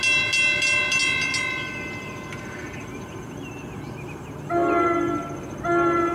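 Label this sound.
crossing bell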